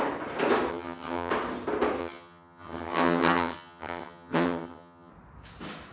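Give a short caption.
Irregular knocking and clattering of small hard objects being handled and set down, a few sharper knocks among them: weights such as rocks and taped nuts and bolts being gathered to hold down a spray-paint stencil.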